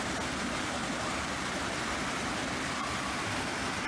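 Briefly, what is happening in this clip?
Small creek cascading down a stepped waterfall over rocks.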